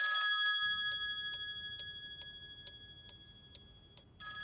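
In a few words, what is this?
telephone bell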